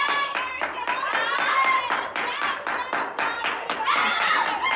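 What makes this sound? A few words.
clapping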